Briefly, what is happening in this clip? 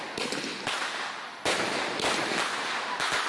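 Fireworks going off in quick succession.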